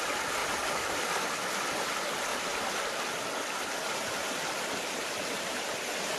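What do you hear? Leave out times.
A clear mountain stream running over a stony bed and through a small rapid: a steady wash of flowing water.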